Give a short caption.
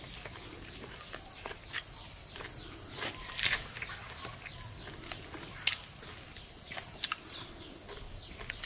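A knife cutting and prying bulbs out of a halved jackfruit, making scattered soft clicks and crunches.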